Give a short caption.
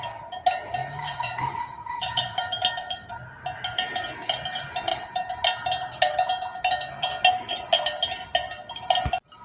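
Cowbells on grazing cows clanking irregularly and fairly faintly.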